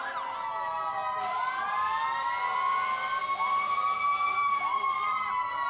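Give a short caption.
Several fire-apparatus sirens wailing at once, their slow rising and falling tones overlapping, with short quick rising whoops now and then.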